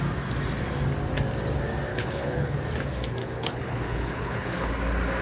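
Flip-flop footsteps slapping lightly on concrete and then tile, a few steps about a second apart, over a steady low rumble.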